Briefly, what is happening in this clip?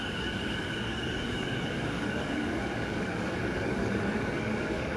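Saikyo Line electric train at a station platform: a steady rumble of wheels and running gear.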